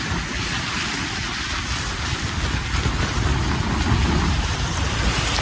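Steady driving noise inside a car's cabin: a low engine and road rumble under an even hiss.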